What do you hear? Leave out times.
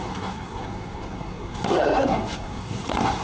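Tennis rally on grass.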